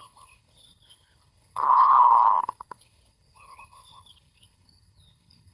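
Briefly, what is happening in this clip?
Zebra dove (merbuk) cooing in short staccato phrases.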